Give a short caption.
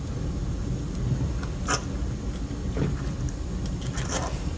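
Light clicks and scrapes of a screwdriver and small metal parts being handled, the screwdriver set into the screws of a jigsaw's cast gear housing cover to open it. A few separate knocks and scrapes come over a steady low hum.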